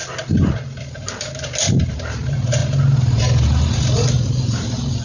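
A plastic rim ring being worked onto a table fan's wire grille: two knocks about half a second and two seconds in, with light clicks of plastic on wire. Under it a low engine rumble builds after the second knock and holds.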